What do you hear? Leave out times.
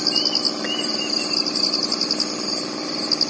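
Insects chirping.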